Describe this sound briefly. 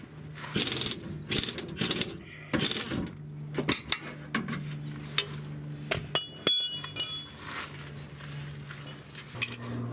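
A wrench working on the rear leaf-spring shackle bolt, with an irregular run of metallic clicks and clinks. These go with loosening the bolt so the spring end can be rotated into place.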